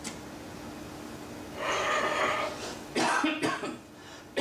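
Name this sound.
cough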